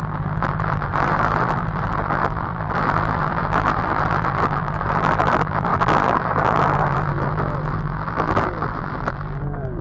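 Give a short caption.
Ducati Monster motorcycle's V-twin engine running at cruise, under heavy wind rush on the helmet-camera microphone.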